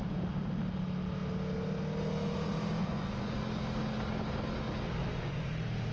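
Aprilia RSV4 1100 Factory's V4 engine running steadily under power, with a slight rise in pitch about one and a half seconds in, under heavy wind rush from riding at track speed.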